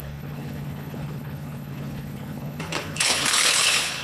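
Pneumatic wheel gun (air impact wrench) run on a race car's wheel nut: a click about three seconds in, then a loud hissing, rattling burst lasting about a second.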